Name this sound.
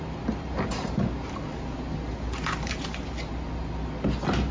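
plastic bag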